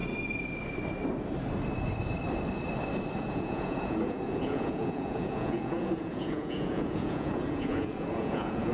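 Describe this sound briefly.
R142 subway train on the 2 line running past through an underground station: a loud steady rumble of wheels on rail with a low hum from the cars, and high thin wheel squeals that come and go several times.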